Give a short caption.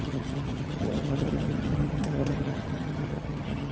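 Colouring pencil scratching faintly on paper in rapid back-and-forth strokes as a drawing is shaded in.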